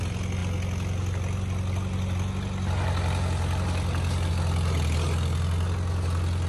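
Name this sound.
engine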